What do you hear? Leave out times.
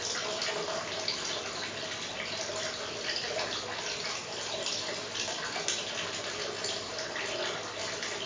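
Small garden water feature running: water steadily trickling and splashing into a shallow pond.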